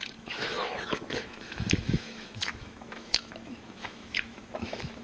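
A person chewing a mouthful of ripe watermelon, with many short wet clicks and smacks of the mouth.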